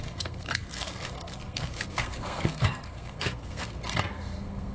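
Clear plastic wrapping around butane gas canisters crinkling as it is handled: a quick, irregular run of crackles and sharp clicks over a steady low hum.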